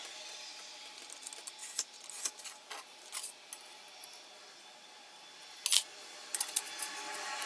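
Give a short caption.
Scattered light clicks and taps of small steel layout tools, a scribe and a small square, being set down and shifted against a steel bar on a granite surface plate.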